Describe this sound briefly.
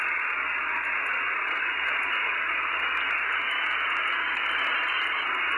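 Radio receiver hiss between stations while scanning frequencies.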